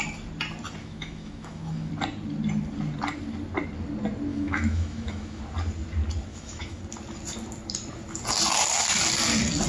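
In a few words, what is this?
croissant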